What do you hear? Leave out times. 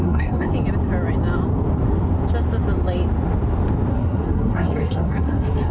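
Steady low road and engine drone inside a moving car's cabin, with a woman talking over it.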